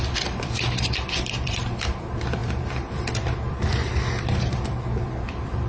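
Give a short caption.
Trading cards being handled: faint scattered clicks, taps and rustles of cards being sorted and stacked, over a steady low hum.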